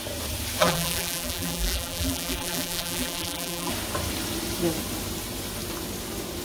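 Chopped onion, garlic and green chillies frying in oil in an aluminium pot with a steady sizzle, stirred with a wooden spoon, with one sharp knock about half a second in.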